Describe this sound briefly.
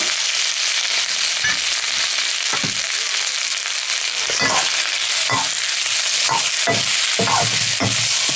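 Food frying in hot oil in a pan, sizzling loudly and steadily, with short knocks and scrapes of a utensil stirring it.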